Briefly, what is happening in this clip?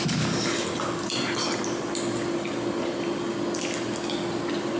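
Close-miked wet mouth sounds of someone eating a dense chocolate mousse cake: soft squishy smacks and clicks scattered through.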